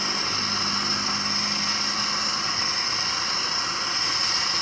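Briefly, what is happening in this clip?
Steady roaring hiss of the LPG gas burner heating a hand-cranked cast-iron popcorn pressure cooker as its drum is turned.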